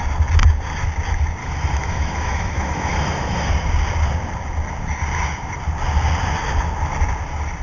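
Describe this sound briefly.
Wind rumbling on the microphone and skis hissing and scraping over packed snow as a skier slides down the slope.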